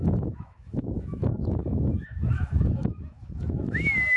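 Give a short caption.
Low wind rumble on the microphone.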